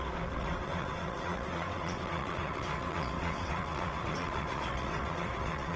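Steady low hum and hiss of background noise, with faint short squeaks of a marker drawing on a whiteboard.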